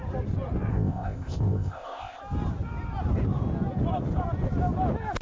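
Distant shouts and calls of rugby players around a ruck, over a steady low rumble.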